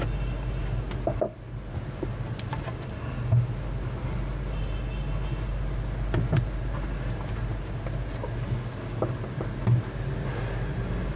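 Handling noise from unboxing an iPhone 6: the cardboard box and the phone are knocked and tapped a handful of times, sharpest about one and a half seconds in and near ten seconds, over a steady low hum.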